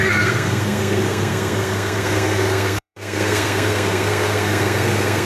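A steady low mechanical hum, cutting out for a moment about three seconds in.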